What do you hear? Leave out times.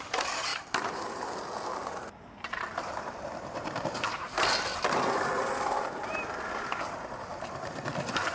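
Skateboard wheels rolling over stone paving slabs.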